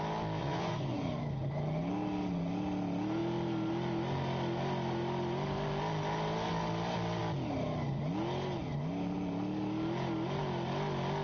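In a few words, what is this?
race car engine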